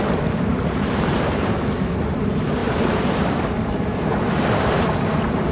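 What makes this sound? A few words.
water splashing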